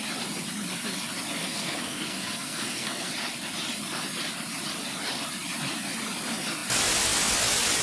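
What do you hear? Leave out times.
Waterfall cascading down stepped rock ledges, a steady rushing of falling water.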